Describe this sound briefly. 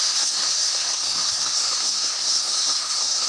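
Chopped green mango pieces sizzling steadily in hot mustard oil in a kadai, an even hiss of frying.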